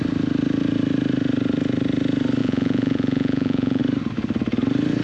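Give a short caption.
Motocross bike engine running at high revs, dipping and rising again a few times.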